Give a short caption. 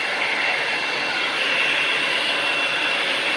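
Hand-held hair dryer running steadily, a rush of air with a thin high whine through it.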